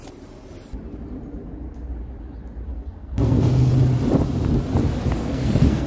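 A vehicle driving by on the street, with wind noise on the microphone; the sound jumps much louder about three seconds in and carries a steady low engine hum.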